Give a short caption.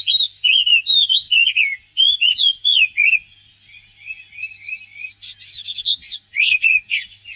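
Eurasian blackcap singing.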